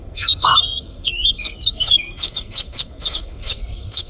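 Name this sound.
chick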